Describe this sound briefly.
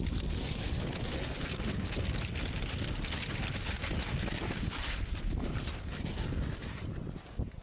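Bicycle tyres rolling over a shingle beach of loose rounded pebbles, with wind rumbling on the microphone. The noise is strong and continuous.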